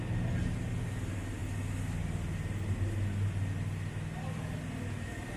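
City street traffic: motor vehicle engines running, a steady low hum over the general street noise.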